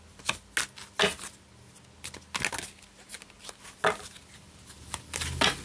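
A deck of oracle cards being shuffled and handled by hand: a series of short, irregular card snaps and flicks, the loudest near the end.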